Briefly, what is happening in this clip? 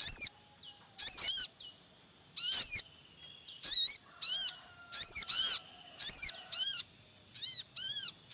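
Sunbird calls from a bird-lure (pikat) recording, brown-throated sunbird ('kolibri kelapa') mixed with sogon sunbird: high-pitched arched chirps given in fast bursts, repeated over and over.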